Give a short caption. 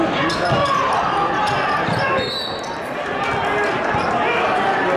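Basketball bouncing on a hardwood court amid the steady chatter of a crowd of spectators in a large gymnasium.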